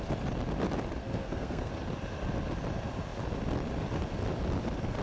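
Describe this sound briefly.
Passenger train running through a tunnel, heard from the carriage window: a loud, steady rumble with wind buffeting the microphone.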